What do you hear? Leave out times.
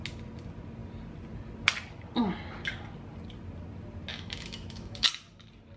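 Dungeness crab leg shells cracked and snapped apart by hand, with sharp cracks at uneven intervals.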